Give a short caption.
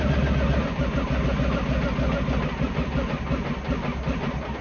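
Honda ST1100 Pan European's V4 engine running in gear with the rear wheel spinning freely on the lift, with no clanging or banging from the gearbox.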